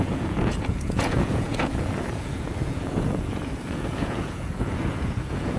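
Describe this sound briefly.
Wind buffeting the microphone during a fast e-mountain-bike descent on a flow trail, a steady low rumble with a few short clicks and knocks.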